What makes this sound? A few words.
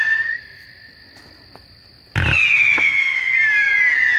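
firework cake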